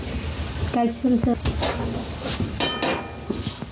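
Roti cooking on a flat griddle (tawa) on a gas stove: a faint steady sizzle with light clinks and taps of utensils, and a louder hiss near the end as the roti is handled. A short call is heard about a second in.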